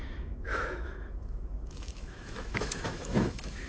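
Footsteps crunching over dry leaves, pine needles and twigs, with a couple of distinct crunches in the second half.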